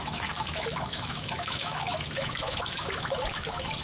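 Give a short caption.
Fountain water splashing and trickling into a tiled basin.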